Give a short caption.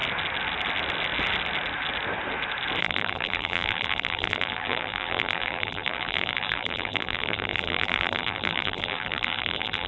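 Steady wind rush on a bicycle-mounted camera's microphone while riding at race speed, mixed with tyre noise on the road.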